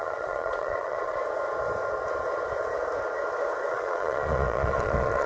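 G scale model diesel locomotive running steadily with a thin motor whine as it pushes a snow plow car through snow on the track. A low rumble comes in near the end.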